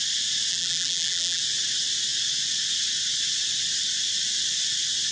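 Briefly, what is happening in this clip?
Dense insect chorus in forest: a constant high-pitched drone that does not change or break.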